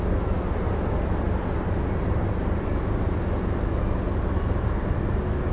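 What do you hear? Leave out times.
Steady city traffic ambience.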